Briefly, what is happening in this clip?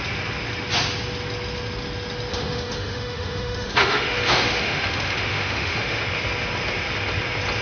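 Metal lathe running with a steady hum and whine, broken by several sharp metallic clunks as the headstock speed-change levers are shifted.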